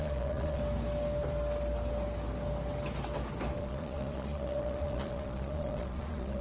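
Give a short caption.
Steady machinery drone with a constant high whine from the jet bridge and the parked airliner's ground equipment, with scattered footsteps and light knocks from passengers and a roller bag moving down the bridge.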